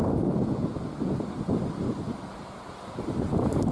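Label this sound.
wind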